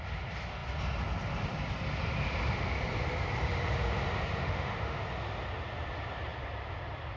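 Jet engines of an ANA Boeing 787-8 (Rolls-Royce Trent 1000s) heard as the airliner rolls out along the runway just after touchdown. It is a loud, steady rush of engine noise with a faint high whine, swelling to a peak about two and a half to three and a half seconds in and then easing off.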